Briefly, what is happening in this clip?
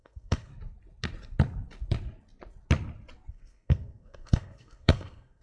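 A soccer ball thudding repeatedly as it is kicked against a wall and bounces back off the wall and the ground.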